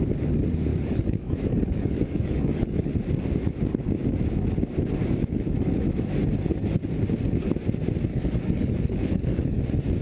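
Race car engine running steadily under load in fourth gear, the gear it is stuck in, mixed with heavy wind rumble on the onboard camera's microphone.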